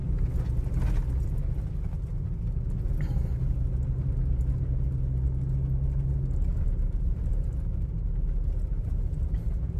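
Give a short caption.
Inside the cab of a 2021 Toyota Hilux driving on a dirt road: a steady low rumble of tyres and engine.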